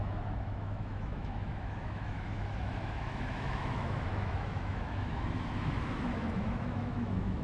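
Steady city street traffic noise: a continuous low rumble of cars on a wide road, with a car approaching.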